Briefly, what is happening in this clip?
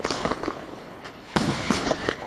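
Fireworks display.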